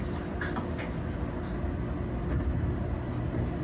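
Tokyo Metro 05 series commuter train running, heard inside the driver's cab: a steady low rumble with a few knocks from the wheels on the track, the loudest about two and a half seconds in.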